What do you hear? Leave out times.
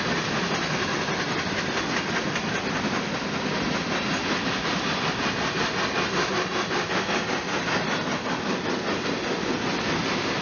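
Mixed freight train of hopper and tank cars rolling past at speed: a steady rumble of the cars with the wheels clicking over rail joints, unbroken throughout.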